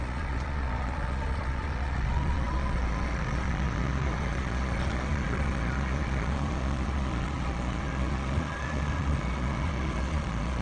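A mobile crane truck's diesel engine running steadily, raising its revs about one and a half seconds in as the crane works the lifting wires, then easing off near the end.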